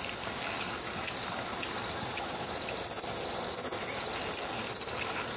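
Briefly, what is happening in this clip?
Insects, cricket-like, chirping in a steady run of high, evenly repeating pulses.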